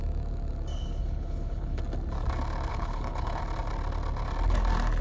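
Audi TT's turbocharged 1.8-litre four-cylinder engine running, heard from inside the cabin as a heavy, steady low drone. It is shaking the whole car through stiff new stage 2 engine mounts, and the owner wonders whether the exhaust is also hitting the frame.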